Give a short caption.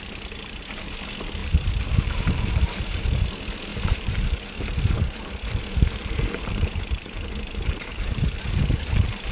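Mountain bike rolling along a grassy dirt singletrack, heard from a camera on the rider.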